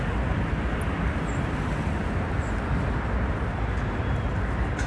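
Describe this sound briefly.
Steady outdoor background rumble: an even, unbroken noise with most of its weight low down and no distinct events.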